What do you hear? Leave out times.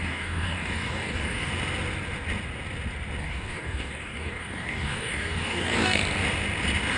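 Small motorbike engine running steadily at riding speed, heard through wind rush on the bike-mounted camera's microphone.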